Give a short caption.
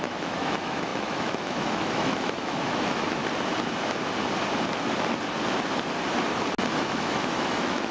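Flash floodwater rushing and churning through a flooded street and over a cascade under a stone bridge: a steady, loud wash of running water.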